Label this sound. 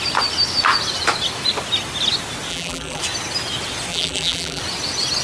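birds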